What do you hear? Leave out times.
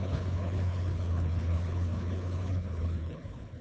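Bulldozer's diesel engine running under changing load, its low drone rising and falling in pitch and loudness.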